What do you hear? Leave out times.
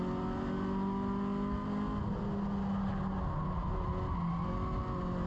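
Four-cylinder mini stock race car engine heard from inside the cockpit under racing load. Its note climbs slowly along the straights and falls away each time the driver lifts, several times over.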